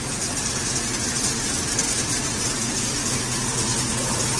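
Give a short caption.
Tractor-driven multicrop thresher running steadily: a continuous mechanical churning over the hum of the Swaraj tractor's diesel engine.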